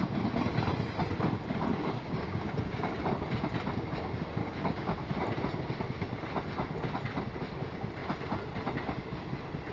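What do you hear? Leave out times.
Indian Railways express passenger coaches passing close by: a steady rumble with wheels clacking over the rail joints.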